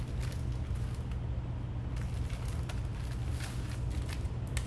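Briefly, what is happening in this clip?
Vinyl wrap film being rubbed and pressed down by hand onto a car's door panel.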